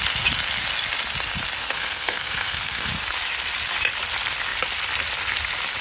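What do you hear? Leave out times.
Oil sizzling steadily in a large black pan of tomato slices and vegetable strips frying over a wood fire.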